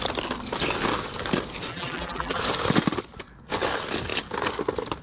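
A heap of costume jewelry (metal chains, bangles and pearl strands) clinking and jangling as hands rummage through it in a plastic storage drawer, with a brief lull a little past halfway.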